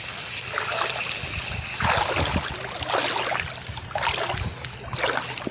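Shallow seawater splashing and sloshing in several short, irregular bursts.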